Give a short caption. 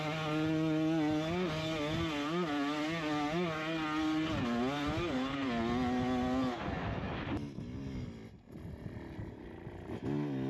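A 2024 KTM 300XC's single-cylinder two-stroke engine, revving up and down constantly as the throttle is worked on a steep dirt trail.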